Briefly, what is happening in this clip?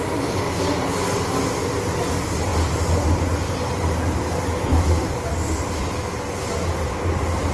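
MTR M-Train electric multiple unit running at speed, heard from inside the passenger car: a steady low rumble of wheels on rail with a faint steady whine above it.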